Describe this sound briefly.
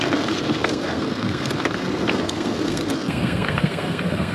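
Mountain bike rolling over a rough dirt-and-rock trail: tyres crunching and the frame and chain rattling over bumps as a steady noisy rush.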